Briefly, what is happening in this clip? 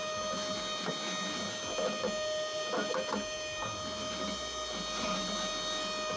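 A small handheld vacuum cleaner runs with a steady whine, sucking dust and debris out of a pellet grill's pellet box. Scattered clicks and rattles come and go as it works.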